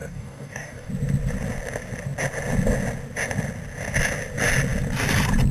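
Wind rumbling on the microphone of a model rocket's onboard camera lying in dry grass, growing louder toward the end. A few knocks and rustles from about four seconds in, as the camera is about to be picked up.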